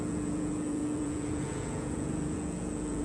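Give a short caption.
GM-3000 five-unit cold-press oil machine running: a steady mechanical drone of its electric motors and press screws, with a constant low hum.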